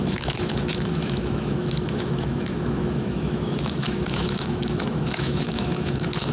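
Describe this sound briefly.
A shiny plastic snack wrapper crinkling and crackling in the hands in scattered short bursts as it is twisted and picked at to get it open.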